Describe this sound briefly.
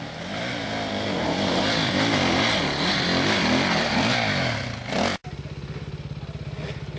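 Enduro dirt bike engine revving hard, its pitch rising and falling as the bike struggles, stuck in mud on a steep climb.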